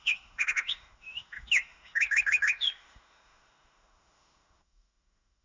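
A small bird chirping: a string of short, sharp chirps with a quick run of them about two seconds in, stopping about three seconds in.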